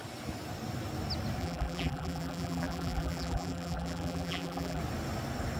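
Outdoor ambience: a steady low rumble with four faint, short, high chirps from small birds spread through it.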